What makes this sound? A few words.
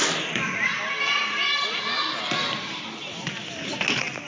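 basketball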